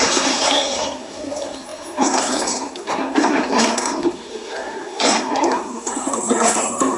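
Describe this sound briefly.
JCB excavator bucket scraping through and dropping broken stone and concrete rubble.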